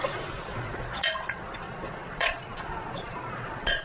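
A metal spoon clinking against a pressure cooker as the chicken, water and spices inside are stirred: single sharp clinks about a second in and near the middle, then two close together near the end.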